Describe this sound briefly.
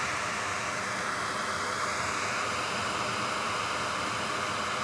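Steady, even background hiss of room noise, unchanging throughout.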